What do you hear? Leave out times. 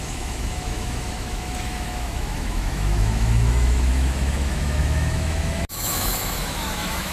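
Street traffic: a city bus pulls away with its engine running and a steady whine, and the low rumble swells as a car passes close by. After an abrupt cut, steady road traffic noise follows.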